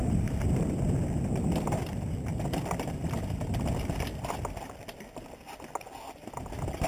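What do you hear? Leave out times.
Wind rushing over the camera microphone as a mountain bike rides a dirt trail, with clattering and ticking from the bike over rough ground.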